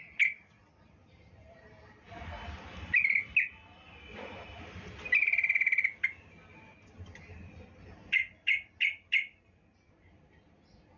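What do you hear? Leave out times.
Yellow-vented bulbul (trucukan) calling: short, bubbly chirps in scattered bursts, quick runs of two to four notes and a few longer chattering phrases, given as a female's calls to a male.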